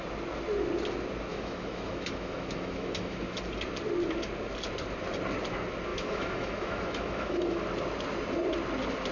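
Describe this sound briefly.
Homing pigeons cooing.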